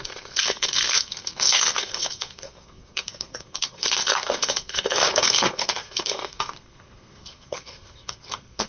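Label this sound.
card pack wrapper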